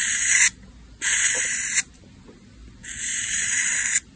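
Felt tip of a black Sharpie marker drawn along the faces of a small hexagonal metal tool, inking them to show where filing has reached. Three strokes, each about a second long, with short pauses between.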